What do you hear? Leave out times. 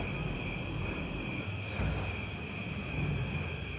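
Steady chorus of crickets chirping, a night-time ambience bed.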